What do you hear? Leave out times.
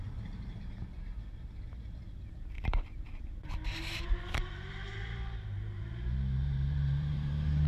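Car engines passing on the road.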